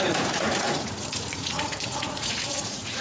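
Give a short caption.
Water from a garden hose spraying onto a dog and splashing on a concrete floor, rinsing shampoo out of the coat.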